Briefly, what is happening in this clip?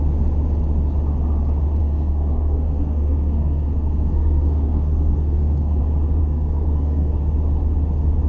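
Steady road and engine noise inside a car cruising on a motorway.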